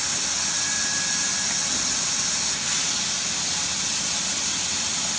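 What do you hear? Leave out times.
Automatic colour-kitchen machinery for textile printing paste running.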